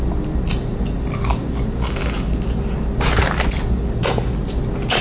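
Close-up chewing of crispy fried lemon pepper chicken wings, with a few short crunches scattered through.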